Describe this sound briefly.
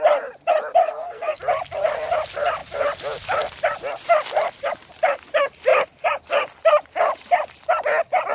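Beagle hounds baying on a scent trail.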